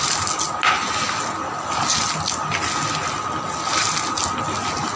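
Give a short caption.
A hand kneading and squeezing wet grated bottle gourd mixed with gram flour in a plastic bowl: soft wet squishing.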